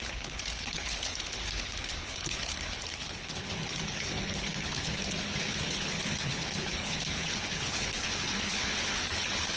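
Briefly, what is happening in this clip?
Steady rain falling on leaves and grass.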